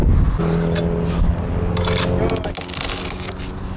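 A cut tree-trunk section let run on a rigging rope: a heavy low thump as it drops onto the line, then a steady hum from the rope running under load, with a quick flurry of clicks and knocks about two and a half seconds in.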